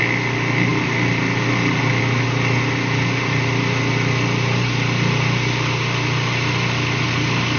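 Cuisinart food processor motor running steadily, a continuous even hum, as it mixes flour into pizza dough while beer is poured in through the feed tube.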